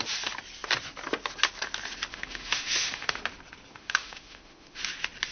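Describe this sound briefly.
Kraft paper rustling and crinkling as it is folded and creased by hand around sticker sheets, with light taps and scrapes on the desk.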